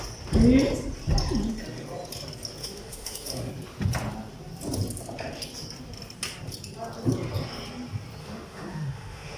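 Indistinct, off-microphone talk among several people in a large room, in short fragments with pauses, along with a few scattered knocks and clicks.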